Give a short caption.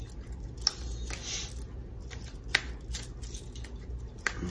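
Tarot cards being shuffled in the hands: soft, scattered card clicks and rustles with a few sharper snaps, over a steady low hum.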